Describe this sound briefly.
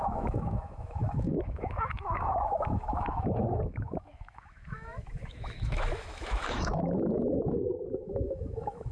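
Water sloshing and gurgling against a waterproof action camera at a pool's surface, heard muffled and rumbling through the housing.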